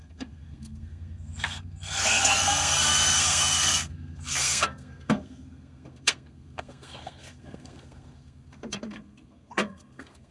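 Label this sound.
drill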